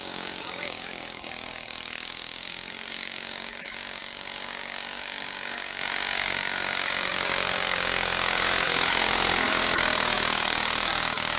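Garden tractor's engine running hard under load as it drags a weight-transfer pulling sled, the sound jumping louder about halfway through.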